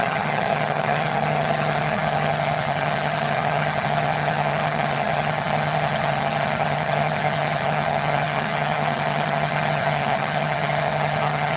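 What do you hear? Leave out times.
2010 Harley-Davidson Street Glide's air-cooled V-twin idling steadily through an aftermarket exhaust.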